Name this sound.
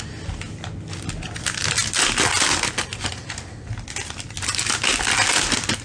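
card pack wrapper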